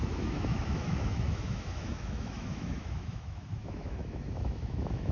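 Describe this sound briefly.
Gentle ocean surf washing onto a sandy beach, with wind rumbling on the microphone.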